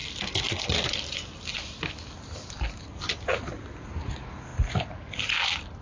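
Irregular small clicks and scrapes of hands working a caulking gun and shifting around the shingles of a roof vent, with a longer scrape near the end.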